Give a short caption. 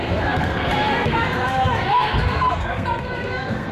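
A basketball being dribbled on a hardwood gym floor, with players' sneakers squeaking and spectators talking throughout.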